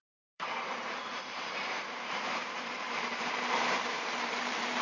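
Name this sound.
train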